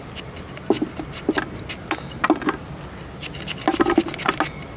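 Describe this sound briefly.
A large knife blade scraping and nicking the papery skins off garlic cloves, making irregular sharp clicks and scrapes.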